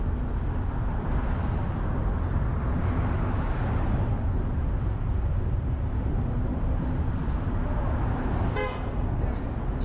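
Steady rumble of road and tyre noise from a car driving in slow city traffic, with a short car horn toot near the end.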